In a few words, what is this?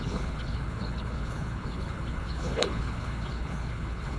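golf club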